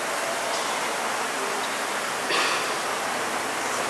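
Steady, even hiss of background noise, with one brief louder noise about two seconds in.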